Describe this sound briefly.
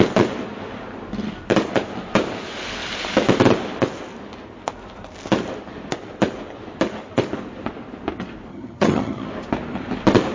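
Aerial fireworks display.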